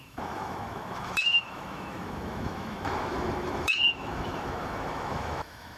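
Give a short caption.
Metal baseball bat striking pitched balls in batting practice.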